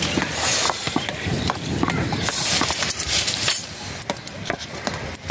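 A metal ladle stirring and scraping stiff dhido in a metal pot, with many irregular clicks and knocks of the ladle against the pot and short scraping strokes.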